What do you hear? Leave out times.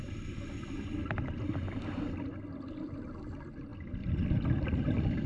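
Scuba regulators exhaling underwater.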